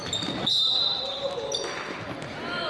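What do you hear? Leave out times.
Live high-school basketball game in a gymnasium: a basketball dribbled on the hardwood floor, short high sneaker squeaks, and indistinct shouting from players and spectators, echoing in the hall.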